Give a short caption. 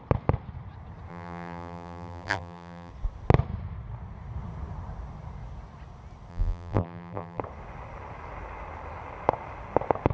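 Aerial fireworks bursting.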